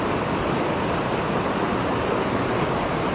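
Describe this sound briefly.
Steady rushing of a shallow river riffle, water running over rocks.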